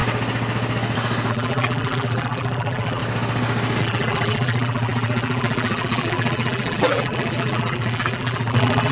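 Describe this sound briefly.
Small gasoline engine of a Frontier OS23 band sawmill idling steadily.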